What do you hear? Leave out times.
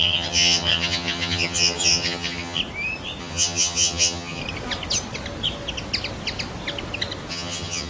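Male common linnet singing.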